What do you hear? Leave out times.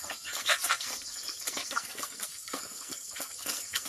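Scattered short animal calls and clicks over a steady high-pitched tone.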